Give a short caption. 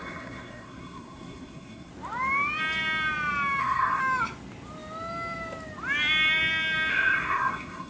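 Cats caterwauling in a face-off.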